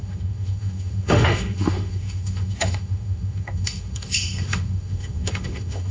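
Light clicks and scrapes of a screwdriver working at the fuel pump fittings of a 1984 Johnson 25HP outboard, with a louder scrape about a second in and a sharp click about four seconds in. A low steady hum runs underneath.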